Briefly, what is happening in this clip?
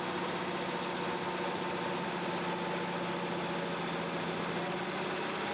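McCormick MTX tractor's diesel engine running steadily under heavy load as it pulls a tractor-pull weight sled through sand.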